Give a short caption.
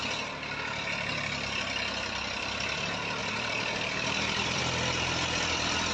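Tractor engine running under load as the tractor pushes sand with a rear blade.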